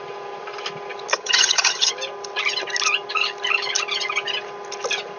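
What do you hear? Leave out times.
Small objects clicking, tapping and rattling as hands rummage through a wooden drawer of odds and ends: plastic boxes, a plastic utensil tray, scissors.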